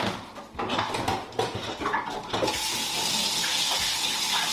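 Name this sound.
water tap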